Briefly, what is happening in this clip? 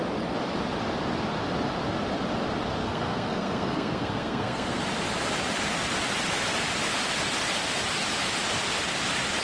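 Mountain creek rushing over rocks and small cascades, a steady loud rush of water.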